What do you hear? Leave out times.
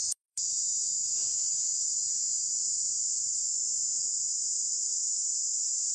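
Loud, steady, high-pitched insect chorus buzzing continuously, with a low rumble underneath.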